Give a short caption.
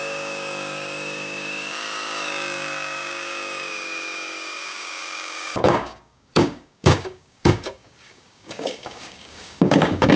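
A jigsaw runs steadily with a high whine while cutting plywood.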